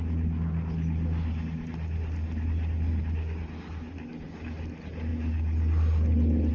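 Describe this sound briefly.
A steady low engine hum from a motor vehicle running nearby, swelling and easing slightly in loudness.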